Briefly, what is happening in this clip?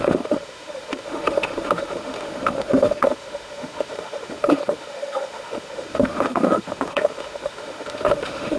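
Muffled underwater noise picked up through a camera housing, full of irregular clicks and knocks.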